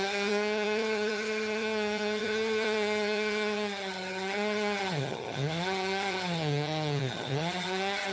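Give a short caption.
Two-stroke chainsaw running at high revs while cutting tree wood. Its pitch dips sharply and recovers again and again.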